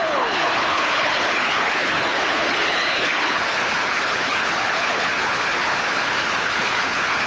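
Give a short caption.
Noise of a large stadium tennis crowd: a steady wash of many voices and hand noise from the stands.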